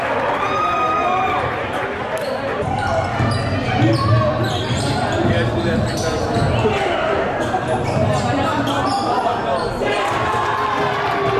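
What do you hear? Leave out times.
A basketball bouncing on a hardwood gym floor amid the echoing voices of players and spectators during live play.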